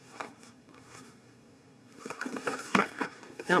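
Cardboard product boxes handled and set down: a couple of light taps and knocks, then rustling and shuffling, with a voice starting near the end.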